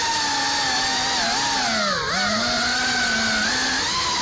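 FPV freestyle drone's brushless motors whining at a steady high pitch, dipping briefly about halfway through as the throttle eases, then rising again.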